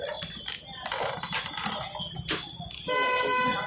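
A horn sounds one steady honk lasting just under a second, about three seconds in, over faint background activity with a few sharp clicks.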